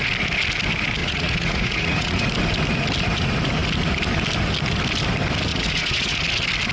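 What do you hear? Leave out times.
Yamaha MT-07 Tracer's parallel-twin engine running steadily at cruising speed under a constant rush of wind and road noise.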